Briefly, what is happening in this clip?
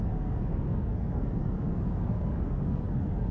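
Steady low rumble of a car driving along, road and engine noise heard from inside the cabin, with no change in level.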